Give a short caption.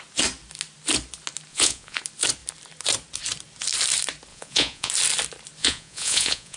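Hands kneading, folding and pressing a thick clear slime mixed with makeup and glitter, with a run of sticky crackles, clicks and squishes.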